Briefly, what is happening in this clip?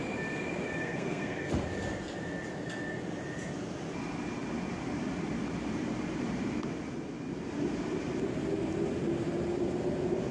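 Moscow metro 81-765 'Moskva' train car running, heard from inside the car: a steady rumble of the wheels on the rails.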